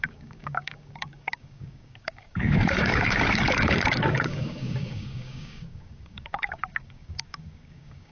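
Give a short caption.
Scuba diver breathing through a regulator underwater.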